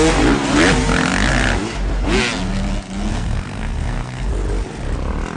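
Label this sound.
dirt bike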